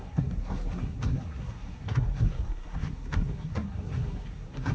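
Small waves slapping and lapping irregularly against the hull of a Weta trimaran sailing slowly, over a steady low rumble of wind on the microphone.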